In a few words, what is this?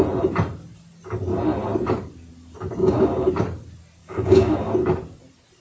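washing machine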